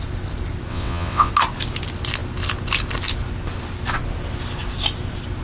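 Light crisp clicks and crackles from handling pressed-powder eyeshadow and its plastic compact over glass dishes. Two sharper clicks come a little under one and a half seconds in, followed by a cluster of crackling ticks and a few scattered clicks.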